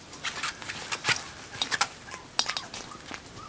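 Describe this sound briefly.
Scratchy rustling and light clicks as a corgi puppy noses, mouths and paws at Christmas baubles on a floor backdrop.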